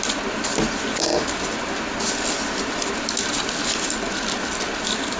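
Paper crinkling and rustling in the hands as a rolled paper rose is pressed and glued, in light scattered ticks, with one short, louder rustle about a second in.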